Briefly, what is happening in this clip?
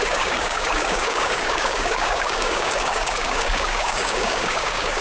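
Running water, a steady rush with fine splashy ticks, like a stream over stones.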